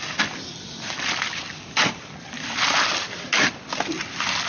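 Shovels worked by hand through a wet mix of river sand, tepetate and cement on the ground. Three sharp shovel strokes about one and a half seconds apart, with softer scraping between.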